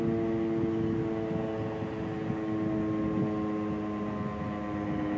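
Federal Signal Thunderbeam RSH-10 rotating outdoor warning siren sounding its steady alert, a sustained chord of several tones that sinks slightly in pitch.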